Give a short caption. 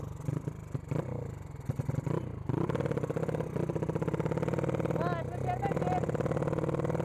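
A 150cc drag minibike ('sleep engine') being ridden, its engine note rising and falling with the throttle.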